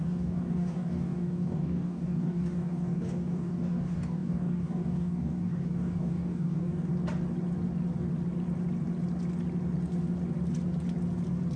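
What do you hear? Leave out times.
A steady, loud low mechanical hum in a kitchen, with a few short clicks and taps of a metal ladle and spice packet at the pot.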